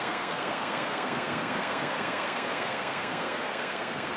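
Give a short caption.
Heavy surf breaking and churning over a rocky shore: a continuous rush of white water.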